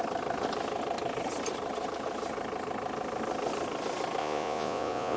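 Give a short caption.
Game-drive vehicle's engine running steadily at low revs, an even hum that holds the same pitch and level throughout.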